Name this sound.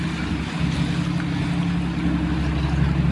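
boat engine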